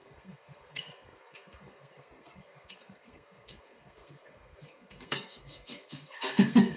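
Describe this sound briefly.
Chopsticks and cutlery clicking against china plates and bowls at a meal.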